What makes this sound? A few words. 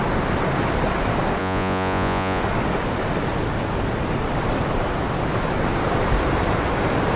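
ocean waves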